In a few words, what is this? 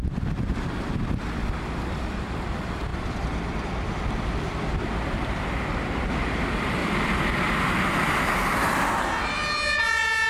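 siren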